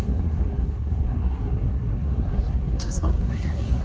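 Steady low rumble inside the ferry MV Loch Seaforth at sea, with a woman whispering a few words about three seconds in.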